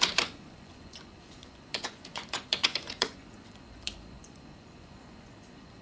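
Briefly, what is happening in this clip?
Typing on a computer keyboard: several short runs of quick key clicks separated by pauses.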